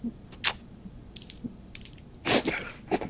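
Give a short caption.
Mouth-made clicks and clacks imitating the small mechanical parts of a sniper rifle being fitted together: a string of short, sharp clicks at an uneven pace.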